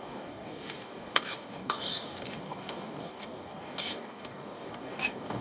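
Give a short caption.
Cutlery clinking and knocking against dishes while people eat: scattered short clicks.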